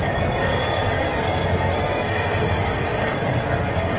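Diesel freight locomotives in CP Rail and Soo Line paint running steadily as they move slowly past, with a thin steady high tone over the rumble.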